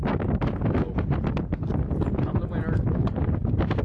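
Wind buffeting the microphone, with frequent small clicks and clinks of metal coins being slid, picked up and stacked on a rock.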